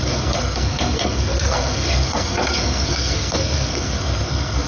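Stir-frying in a pan: a spatula knocks and scrapes against the pan about eight times in the first three and a half seconds, over steady sizzling and a low rumble.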